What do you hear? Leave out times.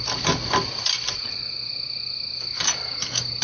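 Hand ratchet clicking in short scattered bursts, in two groups, as the stator cover bolts on a Suzuki GSX-R 600 engine are snugged just past hand tight, a little at a time so as not to strip the threads in the aluminium block. A steady high insect trill carries on underneath.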